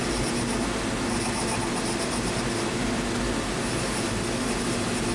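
Graphite pencil scratching faintly on paper as lines are sketched.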